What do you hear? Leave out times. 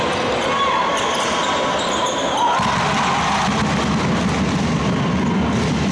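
Basketball game sounds on a hardwood court: sneakers squeaking and a ball bouncing, with voices in the gym.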